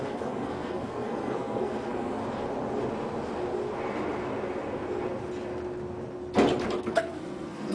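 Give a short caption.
Otis traction elevator car travelling up with a steady rushing hum and a faint steady tone.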